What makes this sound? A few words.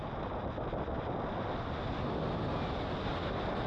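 wind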